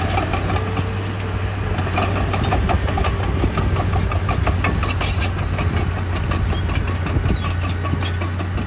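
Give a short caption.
Heavy diesel earthmoving machinery working.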